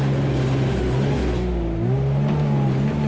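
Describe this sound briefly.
Wheel loader's diesel engine working, its engine speed shifting several times as it drives with a load of manure.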